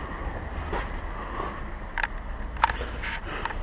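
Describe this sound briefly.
Bicycle rolling over cobblestone paving: a low wind rumble on the microphone.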